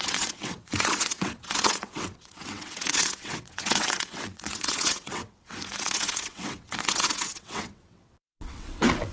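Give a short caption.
Hands kneading and squeezing slime studded with small beads, giving rapid crackling and squishy pops.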